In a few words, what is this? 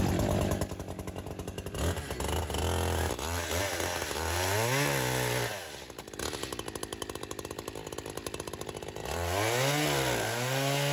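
chainsaw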